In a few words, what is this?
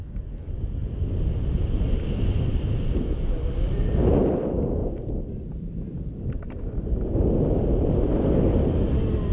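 wind noise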